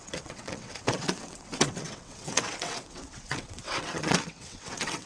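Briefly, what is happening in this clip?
Irregular sharp knocks and rattles as a tangled fishing net with a belt of rusty cartridges caught in it is pulled, shaken and dropped against the boat's hull, with rustling of the net between them.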